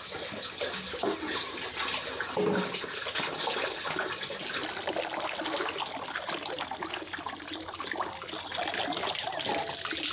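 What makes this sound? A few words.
running water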